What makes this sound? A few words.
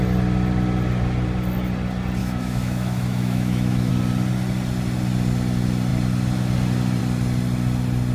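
engine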